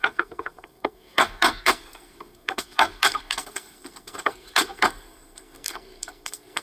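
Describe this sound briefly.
Hammer blows, in quick bursts of two to five sharp strikes with short pauses between.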